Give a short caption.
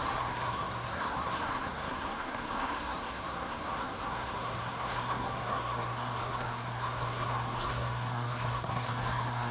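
Aquarium equipment running with a steady low hum and a steadier higher drone above it.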